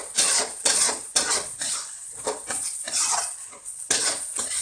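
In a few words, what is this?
wok stir-frying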